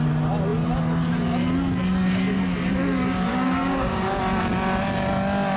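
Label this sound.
race car engine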